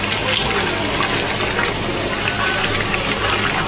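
Onion fritters deep-frying in hot oil: a steady sizzle with scattered small crackles and pops.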